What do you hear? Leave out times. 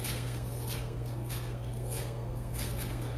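Thin Bible pages being turned and handled at a pulpit, a run of soft quick rustles over a steady low hum.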